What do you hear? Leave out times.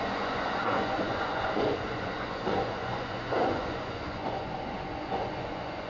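Running noise of a JR East E235 train heard from inside its double-decker car: a steady rumble and hum with irregular knocks and rattles.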